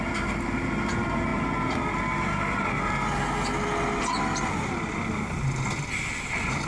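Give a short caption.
LiuGong wheel loader's diesel engine running, its pitch rising and falling with the throttle as the machine drives back and forth pushing soil with its bucket.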